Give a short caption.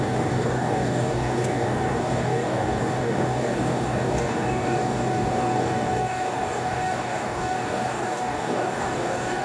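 GE H80 turboprop engine of a de Havilland Otter seaplane running steadily as the plane taxis on the water, a continuous drone with a high steady whine.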